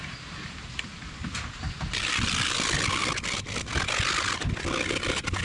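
Scrubbing and scraping at old duct-tape residue on a cracked plastic jet ski cover: rhythmic rubbing strokes at first, turning into a louder, harsher, continuous scraping about two seconds in.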